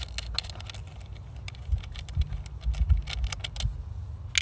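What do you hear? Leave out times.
Small metal clicks and clinks of a nut and washer being handled and worked on a car-type battery terminal stud.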